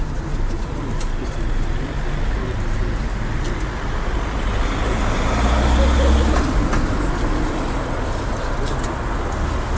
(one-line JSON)
{"title": "Žilina, Slovenská republika - Outside the train station", "date": "2014-12-06 13:30:00", "description": "Recorded with smart phone outside the station, near the road.", "latitude": "49.23", "longitude": "18.75", "altitude": "332", "timezone": "Europe/Bratislava"}